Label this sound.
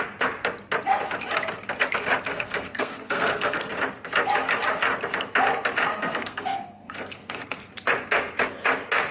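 spoon stirring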